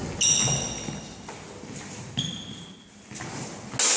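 Steel training longswords clashing: a blade-on-blade strike that rings high about half a second in, a second ringing clash about two seconds later, and a loud sharp knock near the end.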